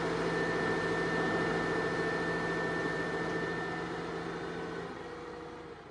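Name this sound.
piling rig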